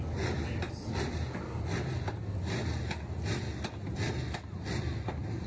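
Stock car engines running as the cars race around a dirt oval, with a string of sharp clicks, about two or three a second.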